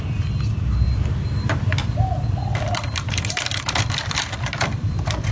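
Crinkling and rustling of clear plastic packaging being handled around a toy RC helicopter, starting about halfway in, over a steady low hum. A bird coos repeatedly in the background.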